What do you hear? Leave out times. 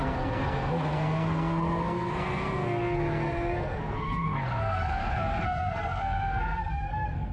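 Individual-throttle-body Nissan R33 Skyline drift car with its engine revving high and falling back again and again while the tyres skid.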